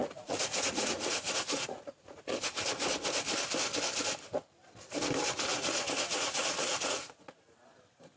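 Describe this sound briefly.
A stick broom (a bundle of thin palm-leaf ribs) whisked hard around a plastic tub of Remazol dye solution, a rapid scratchy rasping, to mix the dye evenly.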